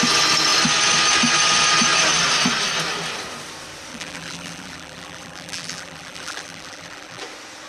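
Metal lathe turning a metal tube, the tool cutting and throwing off curling chips, with a steady ring and a regular tick about one and a half times a second. About two and a half seconds in it is switched off and runs down over a second, leaving a few light clicks and one sharp click near the end.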